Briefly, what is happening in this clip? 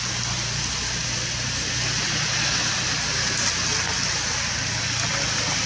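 Steady outdoor background ambience: an even hiss with a low hum beneath it and a few faint ticks.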